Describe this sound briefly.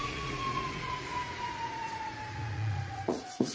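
Table saw running through a 3/4-inch plywood panel.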